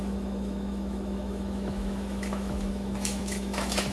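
Metal spoon tapping and clinking against a drinking glass as powder is tipped in, a quick run of clicks in the last second or so, over a steady low hum.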